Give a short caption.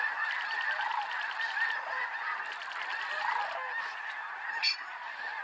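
A huge flock of snow geese calling all at once, a dense unbroken din of honking.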